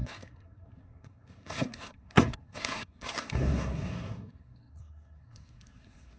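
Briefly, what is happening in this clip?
Several sharp metal clanks and knocks.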